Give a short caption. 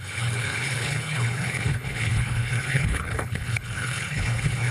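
Demolition derby car's engine running loud through short open upright exhaust pipes right beside the microphone, a steady low exhaust note with the revs wavering up and down.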